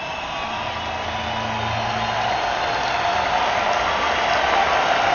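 Audience applauding, growing steadily louder as it fades in.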